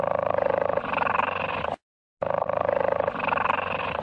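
Cheetah call, a rapidly pulsing sound. The same call of about two seconds is heard twice, with a brief break between.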